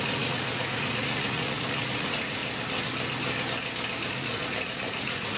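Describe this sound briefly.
Ford flathead V8 in a Model A hot rod coupe starting up: a few faint clicks.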